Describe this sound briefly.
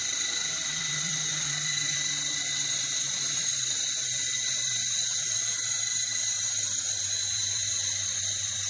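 Handheld laser cleaning gun ablating rust from a steel plate: a steady high-pitched whine over a hiss, with a low hum underneath.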